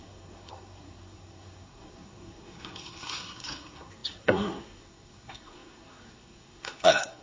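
A woman burps loudly near the end, after gulping sparkling water. A shorter loud mouth sound comes about four and a half seconds in.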